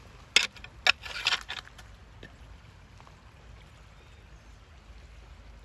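Footsteps crunching on loose creek gravel: a few sharp steps about half a second in, then quieter.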